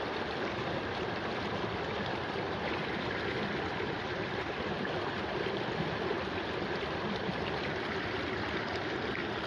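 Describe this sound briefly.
Shallow glacier-runoff stream running steadily over a cobble bed, an even rushing of water with no let-up.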